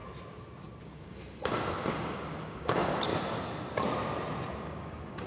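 Badminton doubles rally: rackets striking the shuttlecock about five times, each hit sharp and followed by a long echo in the hall.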